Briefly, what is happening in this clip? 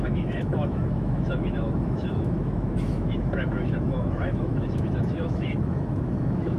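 Steady cabin rumble of a Boeing 737 MAX 8 in flight, with a cabin-crew announcement coming over the cabin speakers above it.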